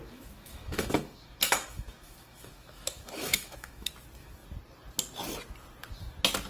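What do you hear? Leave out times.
Cardboard trading-card boxes and plastic card holders being handled and set down on a table.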